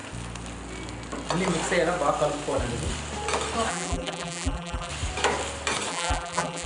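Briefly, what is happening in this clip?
Steel spoon stirring cooked rice in a pot on the stove, with irregular scrapes and taps of the spoon against the pot over the sizzle of the hot oil and cumin tempering.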